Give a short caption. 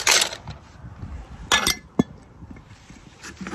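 Scallop shells clinking against one another and against a plastic colander as it is handled, in a few sharp clicks with quiet gaps between them.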